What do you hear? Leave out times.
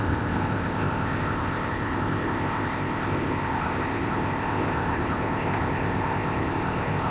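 Portable sawmill engine running steadily below full throttle, driving a sanding disc across a macrocarpa slab: a constant machine hum with several steady tones.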